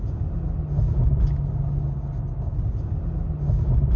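Car driving at low speed, heard from inside the cabin: a steady low rumble of engine and road noise.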